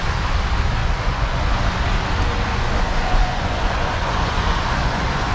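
Steady outdoor background noise: a constant low rumble under an even hiss, with no distinct events standing out.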